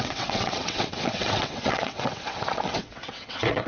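Brown paper mailer bag crinkling and rustling as it is handled close to the microphone, a dense crackle of small clicks that eases off after about three seconds.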